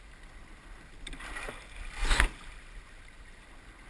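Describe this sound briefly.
Two-person rowing shell under way at a slow, steady stroke rate.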